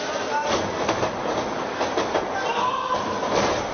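Wrestlers' bodies and feet thudding and slapping on the ring canvas, several separate impacts, over crowd chatter and shouting.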